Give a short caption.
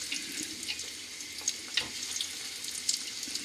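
Egg-and-breadcrumb-coated artichoke stems frying in hot seed oil in a small pot: a steady sizzle with fine, quick crackling, as more pieces are dropped in.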